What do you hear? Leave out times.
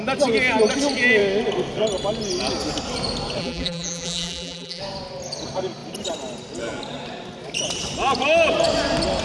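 A basketball bouncing on a hardwood gym floor during a game, with players shouting to each other, in a large sports hall.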